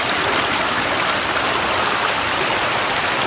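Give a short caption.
Small mountain stream running over pebbles and rocks.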